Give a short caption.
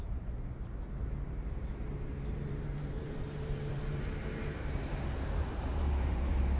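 Road traffic on a city street: steady traffic noise.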